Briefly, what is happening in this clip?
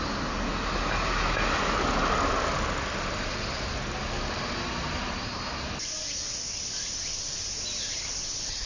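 Steady road-traffic rumble from a city street.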